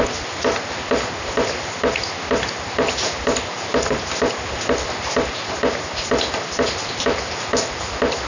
Rain leak falls from the roof into a plastic bucket, making a fast rythm
bucket, leak, rain, plastic, rythm